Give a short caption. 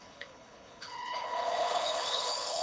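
Small electric RC motor and propeller on a converted RC plane being throttled up.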